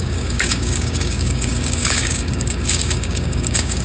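Shrink-wrapped card decks being handled and picked up: a few short clicks and plastic crinkles, the sharpest about half a second in, over a steady low background hum.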